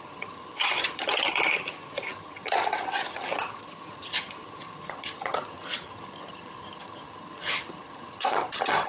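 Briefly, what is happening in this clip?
A dog nosing and pawing at a hard plastic dog puzzle toy, sliding its drawers and knocking its bone-shaped pegs: irregular plastic clacks and rattles, in a few clusters.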